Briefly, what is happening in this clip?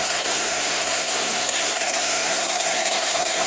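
Hardinge GX-1000 CNC vertical machining centre running without cutting.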